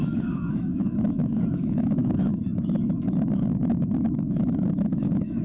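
Steady low wind rumble on the microphone at a football pitch, with players' voices shouting over it.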